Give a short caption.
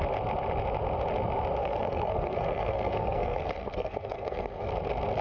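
Steady rush and rumble of wind buffeting a bicycle-mounted camera's microphone at about 32 mph on a downhill.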